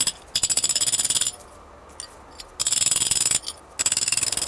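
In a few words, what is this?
metal tapping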